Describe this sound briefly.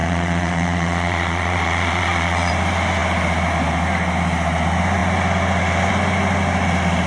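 Crawler bulldozer's diesel engine running steadily as it pushes dirt, its pitch wavering and dipping with the load.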